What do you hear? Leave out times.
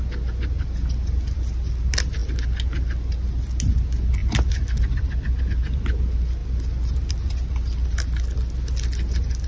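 Guinea pig nibbling and chewing a bitter melon leaf: faint, quick, crisp clicks of bites, very quiet.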